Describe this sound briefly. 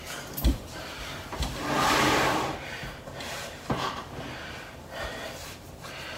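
Several dull thumps as a leather couch is shifted.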